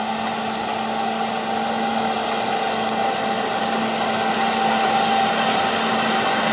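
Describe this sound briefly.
Snowdon Mountain Railway diesel locomotive No. 11 running steadily as it pushes its passenger coach uphill on the rack line, the engine note growing louder as it draws near.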